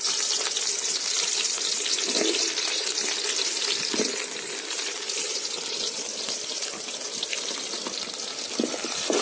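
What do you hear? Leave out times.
Sliced onions frying in hot oil in a large metal pot, a steady sizzle. A steel ladle stirs them.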